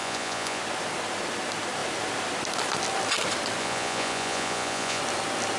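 Steady hiss of a desktop PC's fans, with a cluster of small clicks and one sharp knock about three seconds in, after which a faint steady whine runs on.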